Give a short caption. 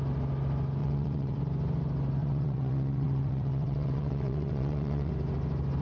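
Robinson helicopter engine and rotors running steadily, heard from inside the cabin: a loud, constant drone with one strong low hum.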